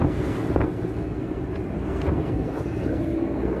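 Steady road and engine noise of a moving vehicle heard from inside it, with wind buffeting the microphone and a few light knocks and rattles.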